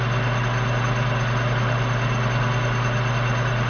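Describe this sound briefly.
Metal lathe running with a steady low hum, its chuck spinning while the cutting tool turns down a bar of steel.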